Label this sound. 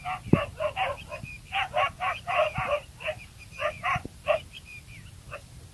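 dog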